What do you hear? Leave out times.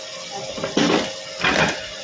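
Wooden spoon stirring and knocking against an aluminium cooking pot, over a soft sizzle of adobo sauce frying with cut okra.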